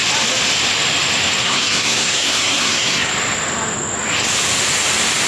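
Waterfall pouring over rocks into a pool: a steady rush of falling water, briefly duller a little past the middle, with a thin steady high-pitched whine above it.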